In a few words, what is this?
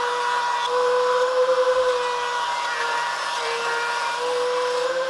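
thickness planer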